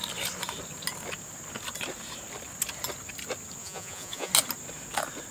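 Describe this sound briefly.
Metal spoons clicking against ceramic soup bowls and people eating and slurping soup.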